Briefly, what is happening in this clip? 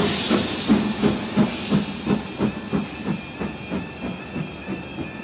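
BR Standard Class 4MT tank engine 80078 passing over a level crossing with its carriages.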